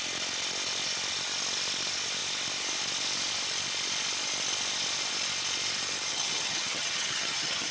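Impact wrench running steadily on a lug nut threaded against a wheel stud installer, drawing a new wheel stud into the hub. It starts just after the beginning and runs without a break.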